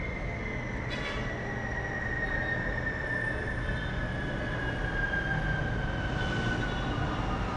Soundscapes > Urban
250806 102402 PH Travelling in LRT through Manila
Traveling in lRT (light rail transit) through Manila (binaural, please use headset for 3D effects). I made this binaural recording while travelling in LRT (light rail transit) through Manila (Philippines), from Redemptorist – Aseana station to Carriedo station. First, one can hear the train ariving, then, while i'm inside, passengers chatting, the train doors opening and closing, the buzzer when the doors close, voices announcements, and more. At the end of the file, I exit from the train, and while I’m walking, one can hear the atmosphere of the train station, and a police siren in the street. Recorded in August 2025 with a Zoom H5studio and Ohrwurm 3D binaural microphones. Fade in/out and high pass filter at 60Hz -6dB/oct applied in Audacity. (If you want to use this sound as a mono audio file, you may have to delete one channel to avoid phase issues).
ambience, atmosphere, binaural, buzzer, children, doors, field-recording, horn, kids, LRT, Manila, men, noise, noisy, passengers, people, Philippines, police-siren, soundscape, train, voices, women